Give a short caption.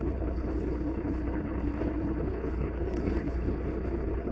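Mercedes-Benz Citaro city bus engine idling while stopped, a steady low hum heard from inside the bus.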